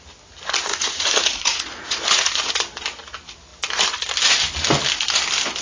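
Thin plastic bags of diamond painting drills crinkling as they are handled, in uneven bursts with a short pause at the start and another about halfway through.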